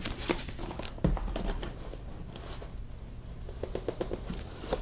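Cardboard retail box and paper packaging being handled as the lid is lifted off: faint rustling and light taps, with one soft thump about a second in.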